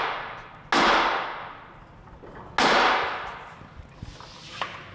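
Four sharp, loud bangs, each ringing away over about a second: the lever of a Famco arbor press is yanked hard so its ram slams down onto a hickory axe handle. The first comes right at the start, the next about a second in, another about three seconds in, and the last near the end.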